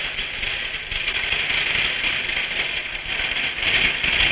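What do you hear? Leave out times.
Steady hissing, rattling machine noise of dock work: a forklift carrying a log across the quay, heard on an old film soundtrack.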